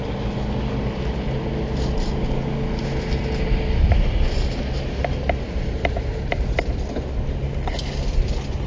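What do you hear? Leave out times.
Wind buffeting a handheld camera's microphone outdoors.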